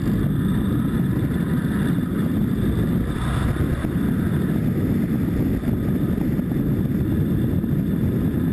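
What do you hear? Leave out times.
Motorcycle engine running at road speed with wind noise on the microphone, a steady low-pitched sound.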